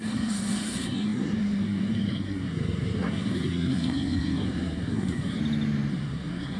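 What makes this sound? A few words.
air rifle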